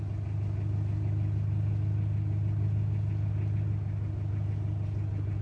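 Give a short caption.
A steady low drone of a running engine, even throughout.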